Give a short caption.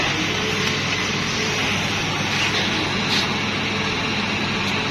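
A few metal clicks and knocks.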